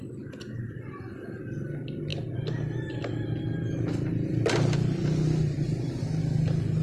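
Plastic pressure-washer housing being handled and turned by hand: scattered light clicks and taps, with one louder knock about four and a half seconds in, over a steady low hum.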